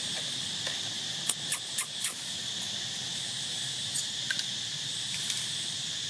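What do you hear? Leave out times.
Steady, high-pitched chorus of insects droning without a break.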